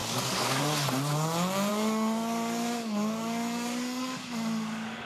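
Seat Ibiza rally car's engine pulling hard on gravel over a hiss of tyres on loose stones. The engine note climbs steadily for about two seconds, dips briefly at a gear change about three seconds in, then holds high.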